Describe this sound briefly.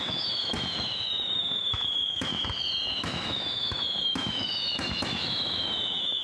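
Aerial fireworks display: shells burst with sharp bangs, and each of the first few bangs trails off.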